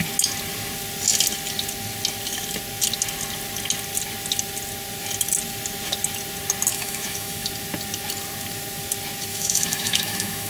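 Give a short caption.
A person biting off a piece of food and chewing it, faint wet clicks and crunches close up.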